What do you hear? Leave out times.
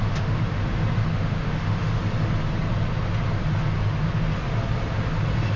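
John Deere 6155R tractor's six-cylinder diesel engine running steadily under load while pulling a reversible plough, heard from inside the cab.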